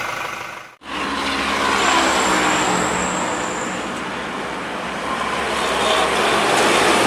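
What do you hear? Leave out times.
Roadside highway traffic: heavy trucks and motorcycles passing close by, engine and tyre noise swelling and fading as each goes past.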